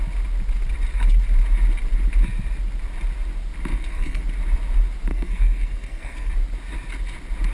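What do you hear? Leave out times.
Wind rumbling on a helmet-mounted camera's microphone as a mountain bike rolls down dirt singletrack, with the bike rattling and clicking over rocks and roots.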